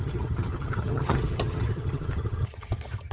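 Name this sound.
scooter engine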